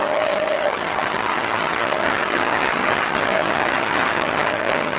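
A large audience applauding, loud and steady, at the end of a sung performance; a last held note dies away about a second in.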